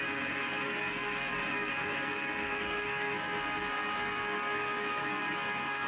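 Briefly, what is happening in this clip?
Ladies First automatic chicken coop door's electric motor running with a steady whine as it drives the sliding door through its reopen-and-close cycle.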